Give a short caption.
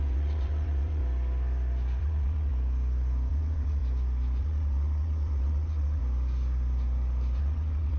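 The catamaran's motor running steadily as the boat motors along: a constant low drone with a steady hum of several tones above it that does not change.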